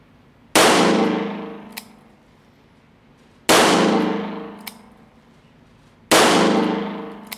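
Three .38 Special shots from a Taurus 856 revolver fired single action, spaced about three seconds apart, each with a long echoing decay off the range walls. A light click about a second after each shot as the hammer is cocked for the next one.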